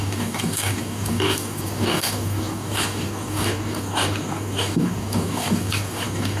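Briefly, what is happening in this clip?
Close-miked eating by hand: chewing and mouth smacks, with fingers squeezing and mixing rice on a banana leaf, heard as irregular short clicks and smacks. A steady low hum runs underneath.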